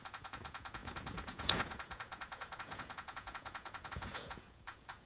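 Rapid, even clicking, about ten clicks a second, with one sharper click about one and a half seconds in. The clicking stops a little after four seconds in, leaving a few scattered clicks.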